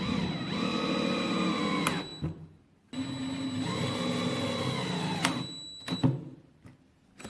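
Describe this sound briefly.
Power drill driving screws into plywood and through a fabric webbing strap.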